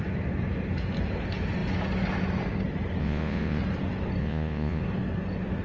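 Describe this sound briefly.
Cruise ship passing, its engines giving a steady low hum over a constant wash of noise.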